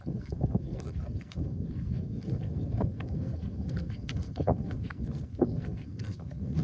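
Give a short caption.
Footsteps on asphalt with rustling handling noise from a carried phone, a plush toy brushing close to the microphone.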